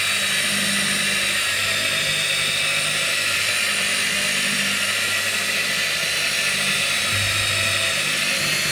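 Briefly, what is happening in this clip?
Electric car polisher with a foam pad running steadily on the clear coat, a high machine whine.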